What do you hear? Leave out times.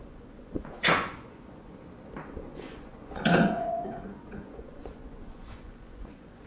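Objects being handled on a workbench.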